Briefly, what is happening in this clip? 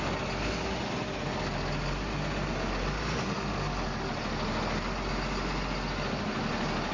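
Busy street traffic: a diesel delivery truck and the Lamborghini Gallardo LP570-4 Superleggera's V10 engine running at low speed.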